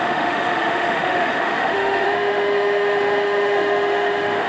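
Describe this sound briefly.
A radio-controlled model military vehicle running with a steady mechanical noise.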